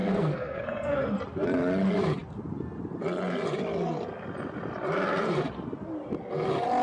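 Two male lions roaring in a bout: a run of loud roars, one every second or so, passing between the two animals.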